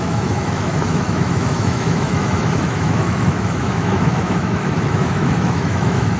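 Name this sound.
car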